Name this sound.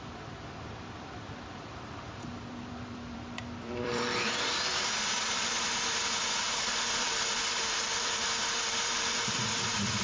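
magnetic drill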